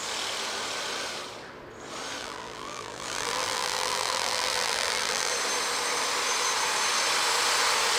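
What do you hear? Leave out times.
Remote-control tracked aircraft tug driving on concrete, its motors whining steadily.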